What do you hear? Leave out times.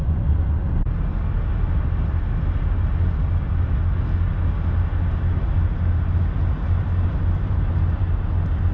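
Steady low road and tyre rumble of a car cruising at highway speed, heard from inside the cabin.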